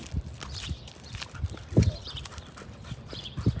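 Footsteps on an asphalt path: soft thumps at a walking pace of about two a second, the loudest about halfway through.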